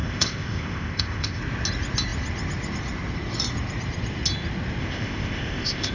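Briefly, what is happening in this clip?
Dog feeding from a stainless-steel bowl: scattered light metallic clinks as its muzzle and teeth knock the bowl.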